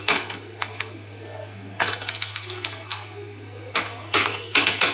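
Typing on a computer keyboard: scattered keystrokes, with a quick run of several about two seconds in and a few more near the end.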